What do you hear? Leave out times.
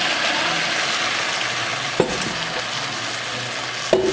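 Beef strips and potatoes sizzling in a hot stainless-steel pot as blended salsa verde is poured over them; the sizzle slowly dies down as the sauce covers the meat.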